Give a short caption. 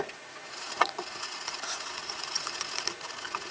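A small bristle brush scrubbing flux cleaner over the solder joints of a circuit board: a fast, steady, scratchy rasping.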